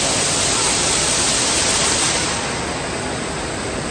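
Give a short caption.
Steady rush of water from an artificial rock waterfall pouring into a pool.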